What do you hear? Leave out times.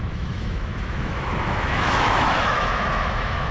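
Steady low rumble of wind buffeting the microphone of a moving bicycle.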